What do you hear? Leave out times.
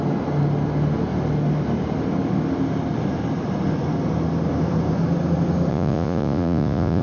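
Diesel multiple-unit train engines running at a station platform.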